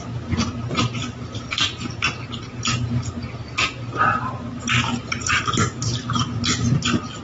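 A person chewing a mouthful of pancit canton (stir-fried instant noodles): faint, irregular wet smacks and clicks of the mouth, a few each second, over a low steady hum.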